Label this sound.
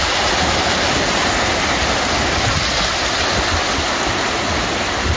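ocean waves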